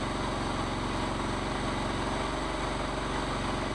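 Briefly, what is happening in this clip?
Engine of a chainsaw mill running steadily at an unchanging speed.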